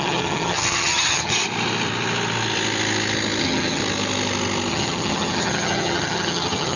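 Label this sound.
tractor engine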